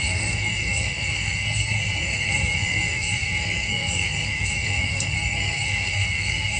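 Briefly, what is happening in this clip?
Steady, high-pitched chorus of insects, with a faster pulsing trill layered above it and a low rumble underneath.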